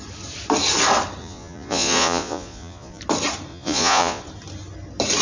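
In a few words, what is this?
spatula stirring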